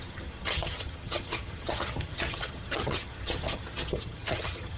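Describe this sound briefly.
A hanging raw pig carcass being struck by hand.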